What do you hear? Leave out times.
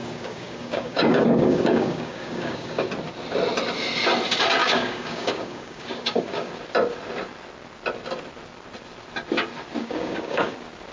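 Handling noise inside a furnace cabinet: scattered light clicks and rustles of wiring being pushed aside, with a few louder knocks and a short scrape as the sheet-metal blower housing is worked loose.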